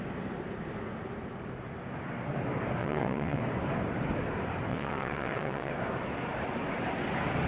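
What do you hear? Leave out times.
Boeing 777-300 airliner on final approach.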